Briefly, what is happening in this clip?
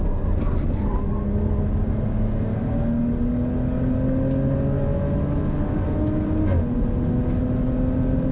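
Audi B9 RS4's twin-turbo V6 with a Milltek exhaust under hard acceleration on track, heard from inside the cabin.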